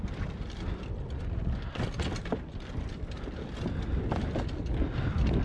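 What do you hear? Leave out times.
Mountain bike ridden over wooden ladder bridges and a rock garden: tyres rolling and clattering across wooden slats and stones, with the bike rattling and a steady wind rumble on the microphone.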